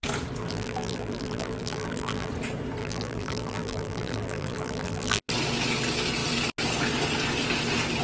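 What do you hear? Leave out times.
Water pouring into the drum of a top-loading washing machine as it fills, a steady rush that breaks off briefly at several points.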